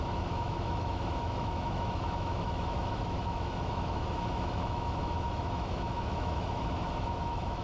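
Piper Cherokee 140's four-cylinder Lycoming engine and propeller droning steadily in flight, heard inside the cabin, with a thin steady high tone running through the noise.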